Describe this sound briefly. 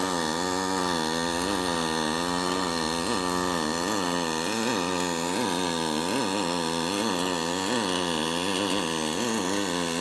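Pulsed MIG welding arc on 5052 aluminum plate, fed with 0.047 in 5356 wire from a Miller XMT304 with an Optima single-pulse box.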